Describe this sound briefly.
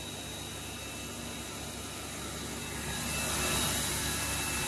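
Okuma MAi550VB vertical machining centre's spindle running steadily at 6000 RPM: a steady high whine over a machine hum. It grows louder.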